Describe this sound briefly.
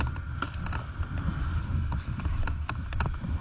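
Snowmobile engine running steadily with a low rumble, under wind buffeting and scattered knocks and clicks at the microphone.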